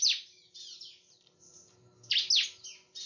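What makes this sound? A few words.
prinia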